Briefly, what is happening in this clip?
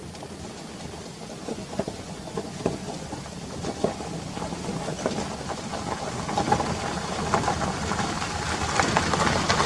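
Small Suzuki hatchback driving slowly over a rough gravel dirt track, its tyres crunching and popping loose stones over the low hum of the engine.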